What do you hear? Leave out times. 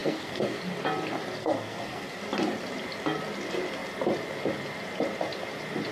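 Goat meat frying in oil in a metal pot: a steady sizzle.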